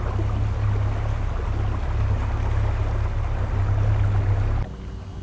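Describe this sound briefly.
A boat's motor runs with a steady low hum.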